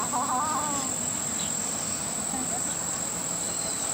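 A distant rooster crowing once, briefly and with a warble, in the first second, over a steady high-pitched hiss.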